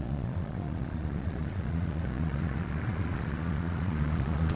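Steady low rumble of motor vehicle engines, slowly growing louder, with a couple of light clicks near the end.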